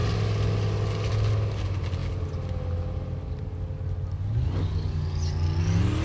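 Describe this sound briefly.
Formula Offroad buggy's turbocharged engine revving hard and backing off again and again under load on steep dirt climbs. A high turbo whistle rises and falls with the revs.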